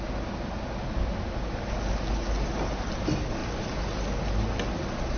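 Mutton pieces frying in masala in a kadhai: a steady sizzle, with a few light scrapes of a spatula against the pan.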